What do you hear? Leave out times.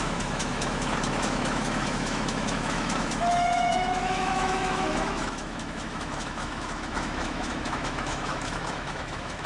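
A Class 14 diesel-hydraulic and a GWR pannier tank steam locomotive double-heading a train of coaches past.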